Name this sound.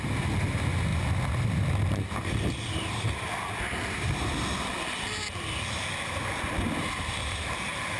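wind noise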